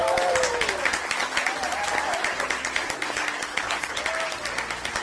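Audience applauding, a dense steady clapping, with a few voices calling out over it near the start, about one and a half seconds in, and again later.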